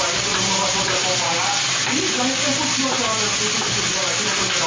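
Food sizzling steadily as it fries in a pan, with a few sharp knife taps on a wooden cutting board.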